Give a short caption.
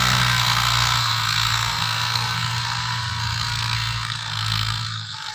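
Massey Ferguson 185 tractor's four-cylinder diesel engine running steadily under load while pulling a rotary tiller through dry soil, with the churning of the tiller.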